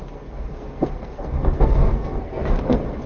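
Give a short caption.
Jeep Wrangler Rubicon engine running low and steady while crawling a rocky trail.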